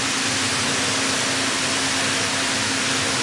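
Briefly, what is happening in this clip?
Heller four-roll CNC plate rolling machine running as it bends a steel plate: a steady hum under an even hiss, with no knocks or changes.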